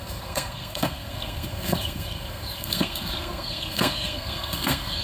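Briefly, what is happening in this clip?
A metal spoon clinking now and then against a ceramic bowl while tamarind is stirred.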